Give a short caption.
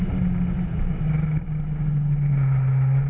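Yamaha WaveRunner jet ski engine running at speed over a steady rush of water.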